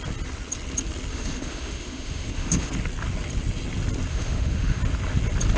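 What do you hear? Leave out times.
Mountain bike rolling downhill on a dirt singletrack: tyres on dirt and wind buffeting the microphone make a steady low rumble, with scattered sharp clicks.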